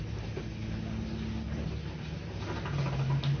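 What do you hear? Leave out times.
Fried chicken drumstick being bitten into and chewed: small mouth and handling clicks.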